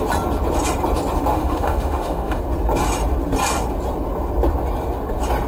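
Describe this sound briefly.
Freight train cars rolling along the track: a steady rumble with irregular metallic knocks and metal scraping.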